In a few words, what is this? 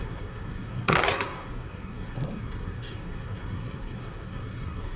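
wrench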